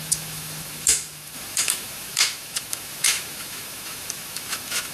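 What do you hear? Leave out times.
Lego Technic pins and axles snapping into beams, giving sharp, irregular clicks one at a time.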